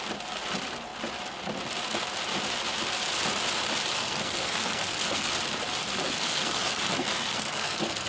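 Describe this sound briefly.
Torrential rain pelting a car's roof and windshield, heard from inside the moving car as a dense, continuous patter.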